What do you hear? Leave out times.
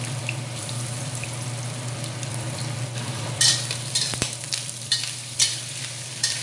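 Crushed ginger and duck pieces sizzling in oil in a stainless steel wok as they are stir-fried, over a steady low hum.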